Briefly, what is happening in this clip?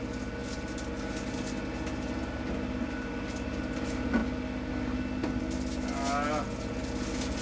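Inboard diesel engine of a Bavaria 30 Cruiser sailboat running steadily under way, a constant drone heard inside the cabin, with a few brief knocks from work at the galley counter.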